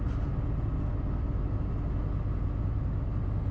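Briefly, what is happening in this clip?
VT654 diesel railcar running steadily along the line, a dense low engine and running drone heard from the cab.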